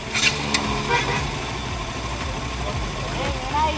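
Bajaj Pulsar NS200's single-cylinder engine idling at a standstill, a low steady hum. Faint voices can be heard near the end.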